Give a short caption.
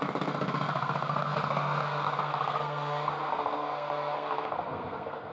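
Peugeot 208 Rally4 rally car's turbocharged three-cylinder engine pulling away and fading into the distance, with rapid crackling and popping backfires from the exhaust.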